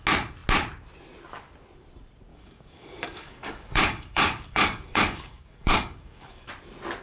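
Blacksmith's hand hammer striking a red-hot leaf-spring steel blade on the anvil face, each blow sharp with a short ring. Three quick blows open, then a pause of about three seconds with a couple of light taps, then a run of five blows at about two and a half a second, ending with two lighter ones.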